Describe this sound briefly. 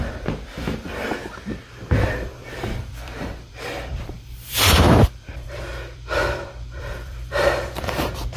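A man breathing hard while exercising, with forceful puffed exhales.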